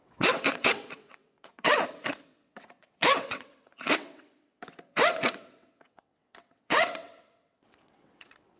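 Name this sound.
ratchet wrench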